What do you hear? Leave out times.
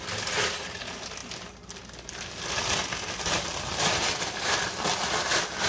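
Plastic bag crinkling and rustling as it is handled and opened.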